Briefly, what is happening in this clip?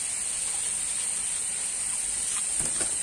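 Eating by hand.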